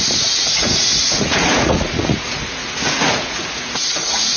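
Paste pouch packing machine running its cycle: the pneumatic sealing jaws let out bursts of air hiss about every one to two seconds, over a steady mechanical clatter.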